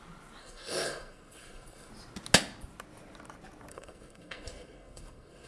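Handling noise from a camera being carried and swung about. A short breathy rush comes about half a second in, a sharp click near the middle is the loudest sound, and a few fainter ticks follow.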